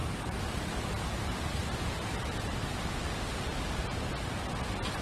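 Steady wind, an even hiss with a low rumble underneath.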